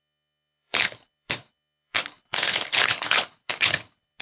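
Plastic anti-static bag crinkling and crackling in short bursts as it is snipped with scissors and pulled open by hand, densest a little past the middle.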